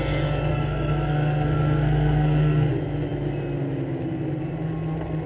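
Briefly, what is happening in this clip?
BMW race car's inline-six heard from inside the cabin under full throttle, the revs climbing through the gears with brief breaks at each upshift and reaching about 5,800 rpm.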